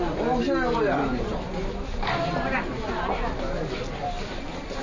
Fu You Lu, Huangpu District - Market Building
walking in the Market Building, Binaural recording, Zoom H6+ Soundman OKM II